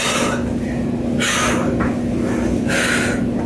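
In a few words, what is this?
breathing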